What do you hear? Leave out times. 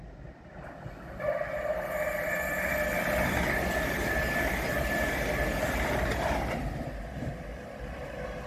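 Lumo Class 803 electric multiple-unit train passing through the station at speed.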